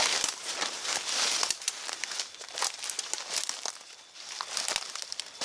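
Leaves and undergrowth rustling and crackling as people walk through dense forest vegetation, brushing plants aside and stepping on dry leaf litter. The sharp crackles are irregular.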